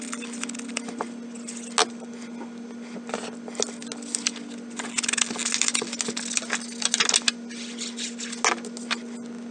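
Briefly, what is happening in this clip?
Cardstock and paper being handled on a craft mat: scattered rustles and slides with a few sharper taps as panels are set in place, over a steady low hum.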